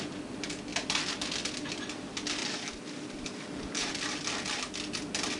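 Handheld plastic puzzle cube, likely a Rubik's cube, being turned rapidly by hand: bursts of quick clicking and clattering, each lasting up to about a second, with short pauses between them.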